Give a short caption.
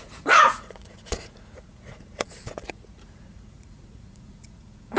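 Tiny poodle barking: three short, high-pitched barks.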